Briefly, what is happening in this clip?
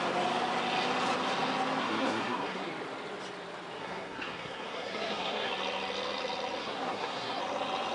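Old trucks and cars driving past in street traffic, their engines running loud and rising in pitch as they pull through the gears.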